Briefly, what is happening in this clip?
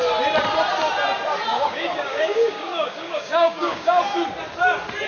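Voices calling and shouting around the ring in a large hall.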